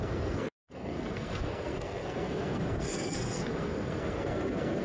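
Wind buffeting the microphone over sea swell washing against a rock ledge. The sound drops out for a moment near the start, and a short high-pitched buzz comes about three seconds in.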